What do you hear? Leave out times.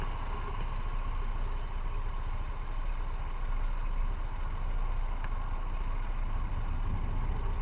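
Motorcycle being ridden on the road.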